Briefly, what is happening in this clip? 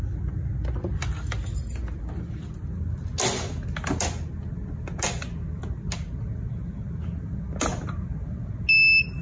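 Liectroux window-cleaning robot: a few sharp handling knocks.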